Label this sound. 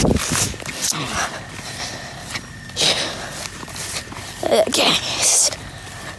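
footsteps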